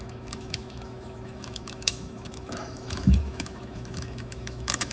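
Light, scattered clicks and taps of hard plastic parts being handled and pressed together on a small robot toy (Hasbro i-Dog pup), with a soft low bump a little past the middle and a few quick clicks near the end.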